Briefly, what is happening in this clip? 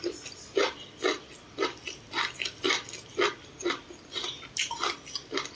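Close-up chewing of boiled sweet corn.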